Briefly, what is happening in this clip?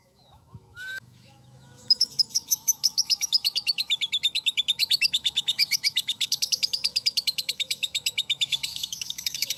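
Male Fischer's lovebird ngekek.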